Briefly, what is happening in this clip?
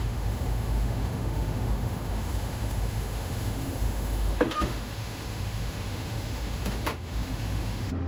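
Metal spatula and knife clinking and knocking against the steel plates of a commercial contact grill during toast-making, about ten sharp scattered clinks over a steady kitchen and street background.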